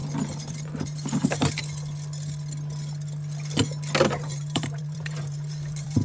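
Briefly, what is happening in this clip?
Scattered clinks, rattles and knocks of gear being handled in an aluminium fishing boat, over a steady low hum.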